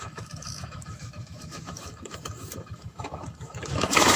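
Fishing boat's engine idling with a steady low pulsing. About four seconds in, a loud splash of water as the hooked fish reaches the surface beside the boat.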